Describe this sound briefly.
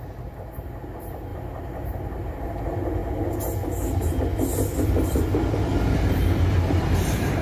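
Diesel-hauled container freight train passing at speed.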